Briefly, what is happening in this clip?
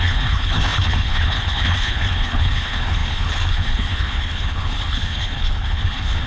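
BMW R1200GS Adventure boxer-twin engine running at a steady pace under strong, continuous wind buffeting on the microphone while riding a dirt track, with a deep rumble throughout.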